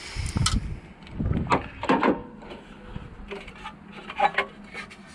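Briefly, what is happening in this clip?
Hand tools and the air filter housing on a carburettor being worked loose.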